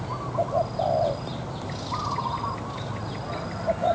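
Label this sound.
dove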